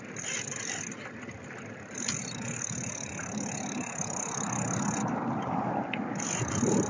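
Bicycle being ridden, its rear freewheel ticking on and off as the rider coasts, over a low rumble of riding noise that grows louder toward the end.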